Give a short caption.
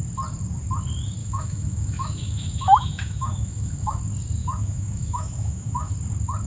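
White-breasted waterhen (ruak-ruak) calling.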